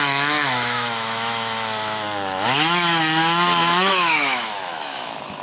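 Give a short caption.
Gasoline chainsaw cutting up fallen branches. It is throttled up in about seven sharp bursts, and after each the engine pitch sags and drops back toward idle before the next.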